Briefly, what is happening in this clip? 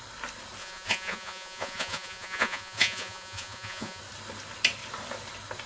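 A spoon stirring mutton pieces and masala in an aluminium pressure cooker.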